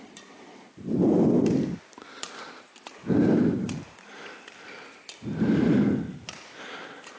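A person breathing close to the microphone: three slow breaths about two seconds apart. Faint sharp taps from a badminton rally come in between the breaths.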